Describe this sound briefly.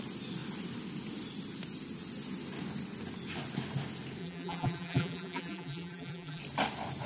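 Crickets chirping in one continuous high-pitched trill.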